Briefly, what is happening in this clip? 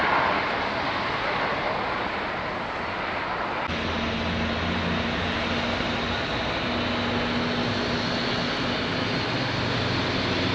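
Boeing 737-800's CFM56 jet engines at takeoff thrust on the takeoff roll.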